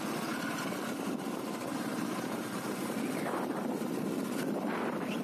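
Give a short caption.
Motorcycle on the move: a steady, unbroken running and rushing noise of the engine and the ride.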